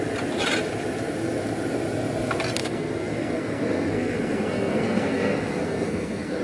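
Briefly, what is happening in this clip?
Forge running with a steady rushing noise while a fluxed steel billet heats toward welding temperature.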